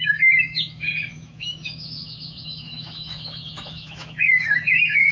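Recording of a common blackbird singing, played back: a low, fluty warbled phrase, then higher, thin twittering, then another warbled phrase near the end.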